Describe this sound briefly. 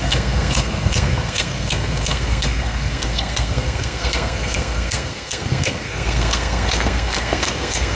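Long-bladed hand hedge shears trimming the foliage of a ficus topiary.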